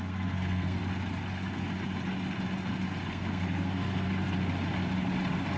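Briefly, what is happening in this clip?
Kubota DC68G Harvest King combine harvester running as it cuts ripe rice.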